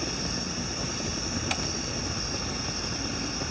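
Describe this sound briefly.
Gas fire pit burning with a steady rushing hiss.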